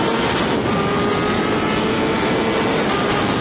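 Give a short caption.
Sport motorcycle engine pulling hard at high speed in a high gear, its pitch climbing slowly.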